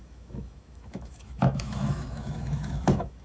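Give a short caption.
Pointed plastic scoring tool dragged along the groove of a scoring board, pressing a score line into a sheet of paper. Faint scratching.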